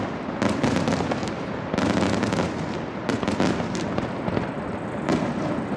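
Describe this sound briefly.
Fireworks display over the sea.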